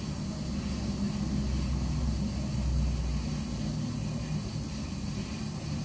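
Steady low mechanical rumble, like a motor or engine running, with no breaks or changes.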